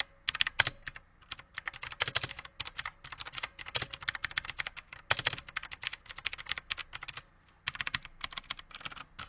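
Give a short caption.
Typing test on a Marvo BigBang S1 (KG934) tenkeyless mechanical keyboard.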